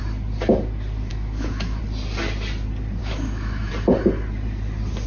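Sharp metallic clicks of a spanner working the nut on an injector-sleeve puller as it is wound to draw a copper injector sleeve from a cylinder head: one click about three-quarters of a second in and a quick double about four seconds in, with softer scrapes between, over a steady low hum.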